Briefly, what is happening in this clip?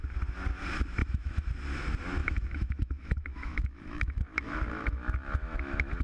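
Motocross bike engine heard from the bike itself, revving hard and falling back again and again as it is ridden along the track, with a heavy wind rumble on the microphone.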